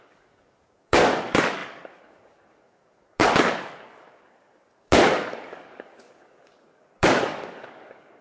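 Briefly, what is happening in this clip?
Weco Bloody Mary 12-shot consumer firework battery (cake) firing.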